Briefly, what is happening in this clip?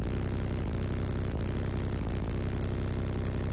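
Very loud bass played through a car audio system's 15-inch Avatar STU subwoofers on a 20,000-watt amplifier, heard inside the car's cabin.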